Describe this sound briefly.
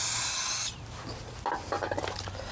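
Cordless Metabo HPT impact driver spinning a pipe-cleaner style wire brush inside a brake caliper bracket's slide-pin bores, scrubbing out the bores where the slide pins had been binding. It runs in spurts.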